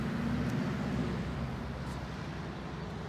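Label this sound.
car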